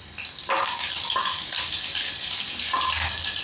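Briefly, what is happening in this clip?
Cumin seeds and sliced green chillies sizzling in hot oil in a non-stick kadhai: the tempering stage of the frying. A wooden spatula stirs them, knocking against the pan a few times.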